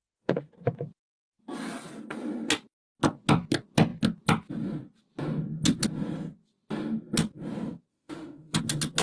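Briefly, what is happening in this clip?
Small magnetic balls clicking and snapping together as rows and panels of them are set onto the build, with sharp clicks over bursts of rattling and scraping. The sound comes in short stretches with clean breaks between them.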